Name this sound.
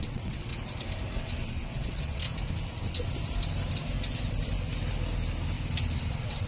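frying oil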